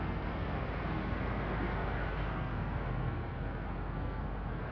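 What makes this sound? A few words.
road traffic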